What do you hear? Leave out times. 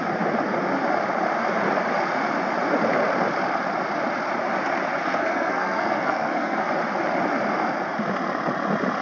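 Twin-engine propeller aircraft running both engines at high power, its prop wash blowing dust and buffeting the microphone with wind.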